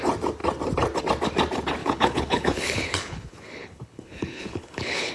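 Rapid scratching and scraping on plastic shrink-wrap over a cardboard box, a small hand-held piece rubbed back and forth to tear the wrapper open. The quick strokes run for about three seconds, then give way to a few slower, softer rubs.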